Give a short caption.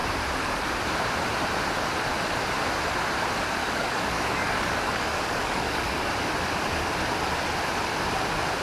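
Steady rush of a small waterfall cascading over rocks into a stream pool.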